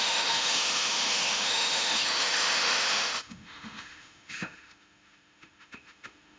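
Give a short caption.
Homemade angle-grinder-driven table saw ripping through a wooden beam.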